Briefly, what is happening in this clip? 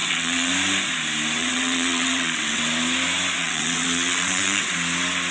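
Jeep YJ Wrangler's engine revving up and down over and over under heavy load as its mud tires spin and churn through deep swamp mud and water. A steady hiss of slung mud and spray runs under the engine.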